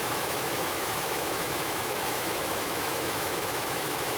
猴洞坑溪, 礁溪鄉白雲村 - stream
stream
Zoom H2n MS+ XY
Jiaoxi Township, Yilan County, Taiwan, 7 December 2016